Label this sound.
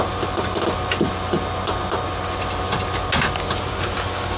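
computer keyboard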